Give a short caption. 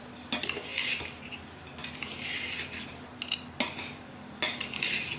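Metal spoon scraping and clattering against a large stainless steel bowl, stirring cut raw mango pieces with coarsely ground dry spices and salt for mango pickle. The mix is still dry, before any oil goes in, and the strokes come quick and irregular.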